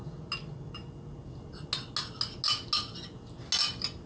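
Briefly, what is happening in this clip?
Metal spoon clinking against a small ceramic bowl as melted butter is scraped out of it into a bowl of semolina. A couple of light taps come first.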